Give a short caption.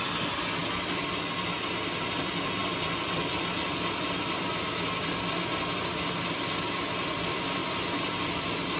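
Sawmill band saw running steadily as a log carriage feeds a coconut-wood log past the blade.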